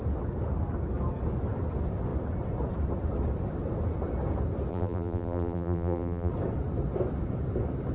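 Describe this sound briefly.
Steady low rumble of a running escalator and subway-station ambience.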